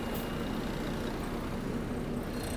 St. Gallen (CH), bus traffic
market place, bus station.
recorded june 27th, 2008, around 10 p. m.
project: "hasenbrot - a private sound diary"
Saint Gallen, Switzerland